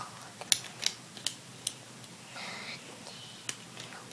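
Sharp little plastic clicks as Lego pieces on a small toy truck are handled and pressed together: four in quick succession about a second in, one more near the end, otherwise near silence.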